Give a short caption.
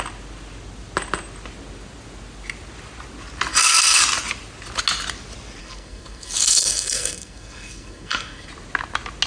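Small plastic toy cases being handled and opened.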